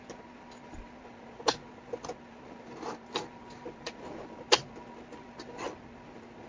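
Wooden jigsaw puzzle pieces clicking and tapping irregularly against each other and the tabletop as they are handled and fitted, with two sharper clacks about one and a half and four and a half seconds in. A faint steady hum runs underneath.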